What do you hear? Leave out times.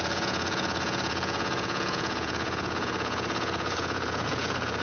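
Engine of construction-site machinery running steadily while a concrete roof slab is poured.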